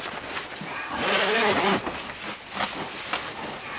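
Sleeping bag's nylon shell rustling and swishing as a person pulls it up and settles down inside it. The sound is loudest for about a second, starting about a second in.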